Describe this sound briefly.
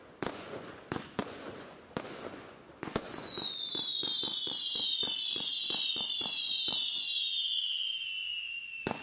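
A 180-shot fireworks cake (FUROR FC180MK-1, 20, 25 and 30 mm tubes) firing in rapid succession, a fast string of launch bangs and bursts.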